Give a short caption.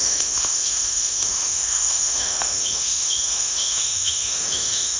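Steady high drone of forest insects.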